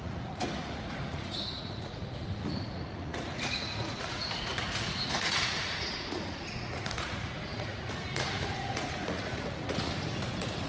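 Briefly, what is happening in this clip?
Ball hockey play: plastic ball and sticks clacking and knocking against the floor and boards, with players' voices in the background.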